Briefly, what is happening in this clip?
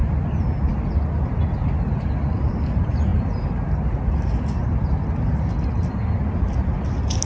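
Steady low outdoor rumble with a few short, scattered bird chirps above it; no crossing bell is ringing.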